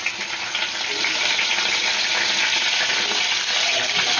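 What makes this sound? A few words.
frying oil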